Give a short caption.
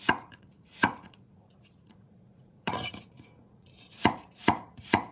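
Chinese cleaver slicing and dicing peeled water chestnuts on a wooden chopping board.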